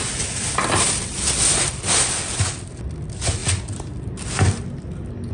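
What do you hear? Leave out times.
Thin plastic bag crinkling and rustling in uneven surges as hands put raw chicken pieces into it.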